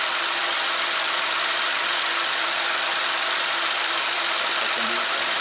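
Four-cylinder ECOTEC engine of a 2012 Chevy Equinox idling steadily, an even hissy running noise with a faint steady hum.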